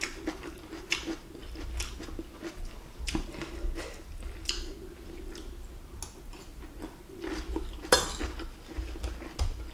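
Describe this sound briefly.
Metal spoon and fork clinking and scraping against a plate at irregular intervals as food is scooped up, with busier runs of clinks in places.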